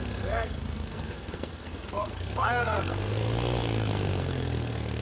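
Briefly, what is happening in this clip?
Two Mahindra tractors' diesel engines, a 575 and a 265 DI, labouring under heavy load as they pull against each other in a tug-of-war, running steadily with a slowly wavering pitch.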